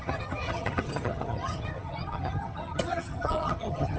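Background chatter of several people's voices, none of it clear words, with a single sharp click about three seconds in.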